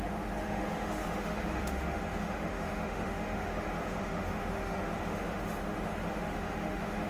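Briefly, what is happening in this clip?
Diesel engine of Reading and Northern No. 270, a streamlined cab-unit locomotive, idling while the train stands still: a steady low drone with a constant hum.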